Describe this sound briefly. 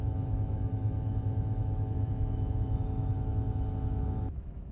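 Rear-mounted General Electric CF34 turbofans of a CRJ700 heard inside the cabin. It opens with loud takeoff-roll noise near the engines in the rear cabin: many steady whining tones over a low hum.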